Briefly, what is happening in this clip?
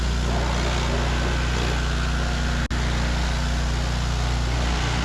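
Gas pressure washer engine running steadily under load, with the hiss of its high-pressure water spray.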